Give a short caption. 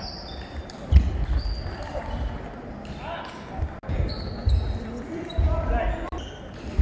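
Table tennis balls clicking back and forth on table and bats in rallies, short sharp ticks at an uneven pace, echoing in a large sports hall, with low thuds of footwork and voices around the hall.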